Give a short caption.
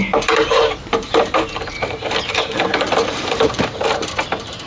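Irregular clicks, knocks and light metallic rattles as a finned aluminium transmission oil cooler is handled and positioned against a car's front panel.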